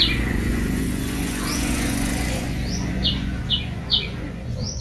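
A small bird chirping over and over in short, high notes, about two a second. For the first two and a half seconds a steady hiss with a low hum covers the chirps, then fades.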